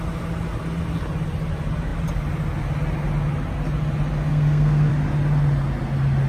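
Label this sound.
car engine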